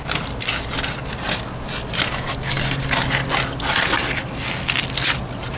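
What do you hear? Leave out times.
Fillet knife cutting a bullseye snakehead fillet away from its skin on a plastic fillet table: a steady run of short scraping and ticking strokes. A steady low hum runs underneath.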